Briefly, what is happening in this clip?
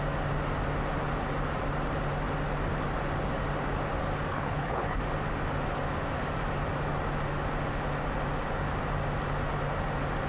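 Steady drone of a running vehicle, with a low steady hum under an even wash of noise.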